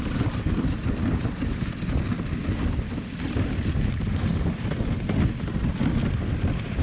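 Wind buffeting an action camera's microphone on a moving dog sled: a steady low rushing that rises and falls, over the hiss of the sled runners on packed snow.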